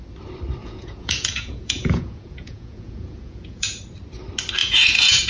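Steel parts of a Glock 19 pistol's slide clicking and scraping against each other as the slide is taken apart in field stripping: a few separate clicks, then a quick run of metallic rattling and scraping near the end.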